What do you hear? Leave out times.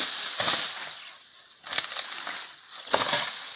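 Oil palm fronds being cut away in pruning: irregular chopping and cracking blows with rustling and crackling of the fronds.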